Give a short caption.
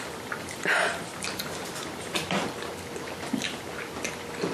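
Close-up chewing and wet mouth sounds of someone eating rice and meat curry, with small irregular clicks and smacks.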